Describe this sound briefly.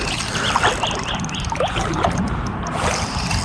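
Shallow water sloshing and swirling around an angler's legs as he wades while fighting a fish.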